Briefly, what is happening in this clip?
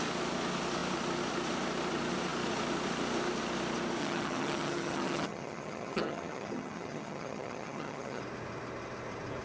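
Harbor Freight Central Machinery portable band sawmill making a cut through a log: its gas engine runs at speed while the band blade saws through the wood as the saw head is pushed along the track.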